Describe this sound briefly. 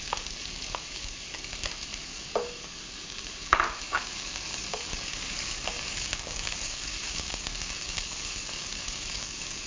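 Diced red onion going into hot oil in a nonstick pan: a few light clicks.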